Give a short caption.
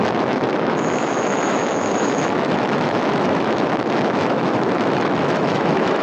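Wind rushing over the microphone and road noise from a moving motorcycle, steady for most of the time.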